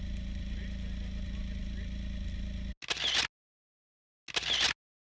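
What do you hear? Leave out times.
Snowmobile engine idling steadily.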